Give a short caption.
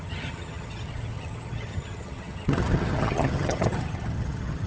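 A few faint bird calls over a steady low rush of outdoor noise by flooded riverbanks.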